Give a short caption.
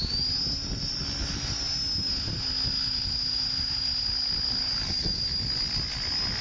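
HobbyKing HK-600 electric RC helicopter on a 6-cell battery spooling up.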